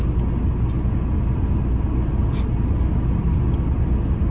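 Steady low rumble of a parked car idling with its air conditioning running, heard inside the cabin.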